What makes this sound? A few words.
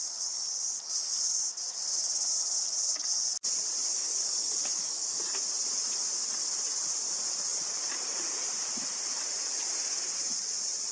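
insects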